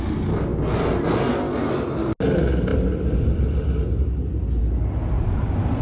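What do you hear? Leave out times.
Car engines revving and rumbling loudly.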